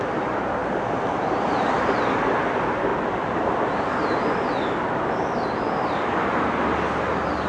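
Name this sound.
outdoor ambience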